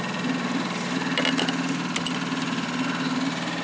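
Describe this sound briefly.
Outboard motor idling steadily.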